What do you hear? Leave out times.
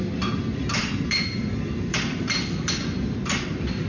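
Farriers' hammers striking steel horseshoes and anvils: irregular ringing blows, sometimes several in quick succession, over a steady low background rumble.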